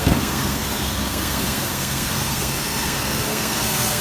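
Steady background noise of road traffic, a continuous low hum and hiss, with a brief small knock near the start.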